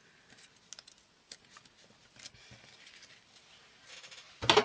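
Light taps, clicks and rustles of card stock and a metal cutting die being handled, then a single loud knock near the end.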